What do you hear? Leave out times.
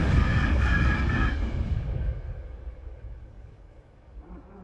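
Freight train of container wagons passing over a level crossing, wheels running on the rails.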